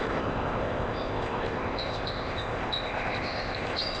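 Table tennis balls pocking off paddles and tables: a series of sharp clicks, each with a short high ring, the loudest about four seconds in. Underneath runs the steady din of a large hall full of other tables and voices.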